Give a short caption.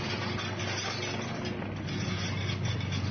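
Sliding metal gate rolling along its floor rail, the wheel grinding on the track and the bars rattling and clinking.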